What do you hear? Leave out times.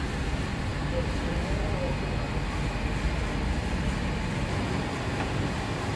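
Steady hum and rumble of bread-factory machinery.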